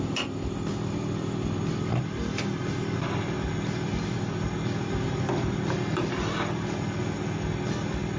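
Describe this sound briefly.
A metal ladle stirring in a stainless steel pot of coconut milk, knocking against the pot in about five short sharp clinks, over a steady low hum.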